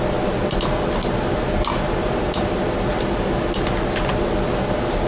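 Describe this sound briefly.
Computer mouse and keyboard clicks: a dozen or so short, sharp clicks at uneven intervals, some in quick pairs, over a faint steady hum.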